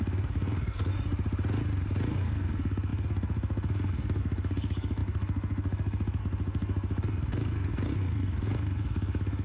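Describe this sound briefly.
TVS Apache RTR 160 4V's single-cylinder four-valve engine idling steadily, heard close to its new silencer. The note is even and a little loud.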